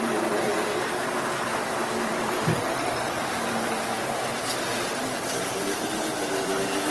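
Tri-ang model train running along the layout's track: a steady whirr and rumble of the motor and the wheels on the rails, with a brief low thump about two and a half seconds in.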